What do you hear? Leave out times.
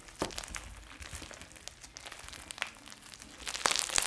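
Crunchy foam-bead slime squeezed and kneaded by hand, the beads crackling and snapping in quick scattered clicks.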